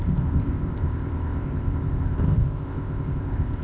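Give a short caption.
Steady low rumble of road and engine noise inside a moving car's cabin.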